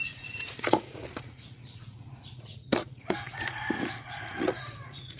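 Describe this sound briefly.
Water running from a garden hose into a plastic basin as hands rub soil off freshly dug ginger rhizomes, with scattered knocks and splashes.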